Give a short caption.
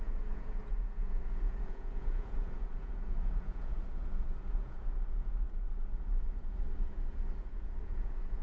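A taxi's engine and tyre noise heard from inside the cabin while driving: a steady low rumble.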